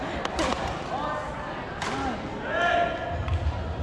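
Badminton play on an indoor court: a few sharp clicks of rackets striking the shuttlecock and shoes squeaking on the court floor, over voices in the hall.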